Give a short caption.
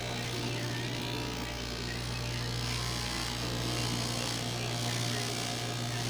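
Electric straight-knife cloth cutting machine running steadily, its motor humming with the blade going up and down as it is guided through a stack of layered fabric.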